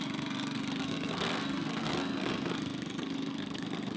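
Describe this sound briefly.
Junior dragster's single-cylinder engine idling steadily, a loud, even running note.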